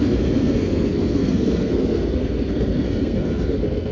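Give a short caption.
Freight train passing at close range.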